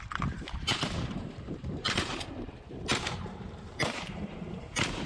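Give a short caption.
Volley of shotgun fire from several duck hunters shooting at ducks.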